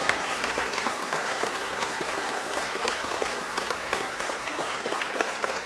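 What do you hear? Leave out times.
An audience applauding, a dense patter of many hands clapping that slowly dies away.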